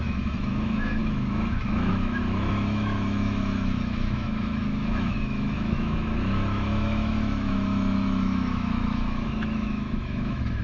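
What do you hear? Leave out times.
Kawasaki Brute Force 750 ATV's V-twin engine running under way on a trail, its pitch rising and falling with the throttle.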